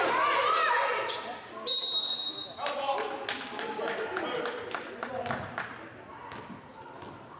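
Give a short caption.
A basketball being dribbled and bouncing on a hardwood gym floor, with shouts from players and spectators echoing in the gym.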